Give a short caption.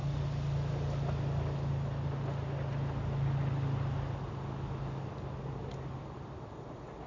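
LMS Royal Scot class steam locomotive 46115 Scots Guardsman, a three-cylinder 4-6-0, passing at speed with its support coach.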